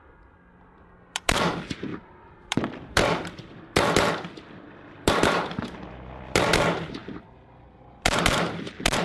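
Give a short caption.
WBP Fox AK-pattern rifle in 7.62x39 firing semi-automatic, about two dozen loud shots at an uneven pace with some quick runs, each shot echoing briefly. These are the first rounds through the new rifle as a function test, and it keeps cycling.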